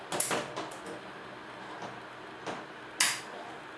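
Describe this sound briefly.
A padlock being handled and snapped shut on the steel hasp of a plastic cash box.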